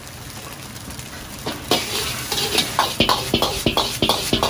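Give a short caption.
A metal wok ladle scraping and knocking against an iron wok in quick runs of strokes as fried rice is stir-fried, over the steady sizzle of the rice frying.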